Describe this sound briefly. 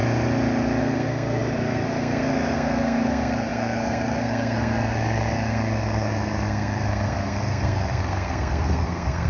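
Farm tractor engine at full throttle, pulling a weight-transfer sled.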